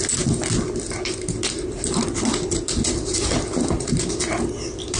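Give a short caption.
Two small dogs play-wrestling on a hard plank floor: irregular clicks, scrabbles and scuffles of claws and paws, with a steady low hum underneath.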